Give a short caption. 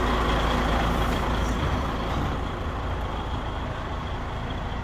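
DAF XF 95.430's 12.6-litre straight-six diesel engine idling steadily, with a thin steady high whine above the rumble.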